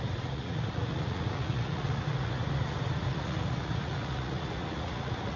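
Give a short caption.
Steady low rumble of road traffic, even in level throughout, with no distinct event standing out.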